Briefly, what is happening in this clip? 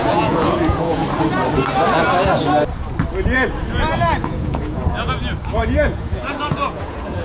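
Short shouted calls from players on an outdoor football pitch during play, with a couple of sharp knocks of the ball being kicked.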